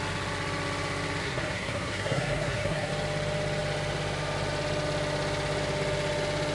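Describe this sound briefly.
Thomas 85 skid steer's engine running at a steady speed while the machine drives up a short flight of steps, its pitch shifting slightly a few times.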